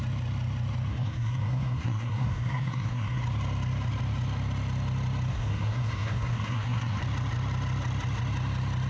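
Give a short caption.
Triumph Street Triple 675 R's three-cylinder engine idling steadily.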